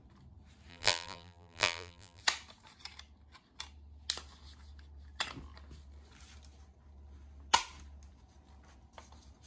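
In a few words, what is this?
pistol parts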